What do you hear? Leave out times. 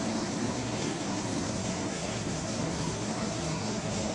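Steady engine drone heard inside a light aircraft's cabin, a constant rush with several steady hum tones over it.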